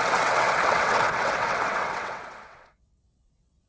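Audience applauding after a talk ends, dying away and then cut off about three seconds in.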